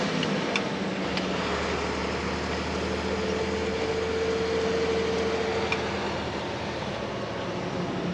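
Truck driving on a road, heard from inside the cab: a steady engine hum under tyre and road noise, with a faint whine through the middle.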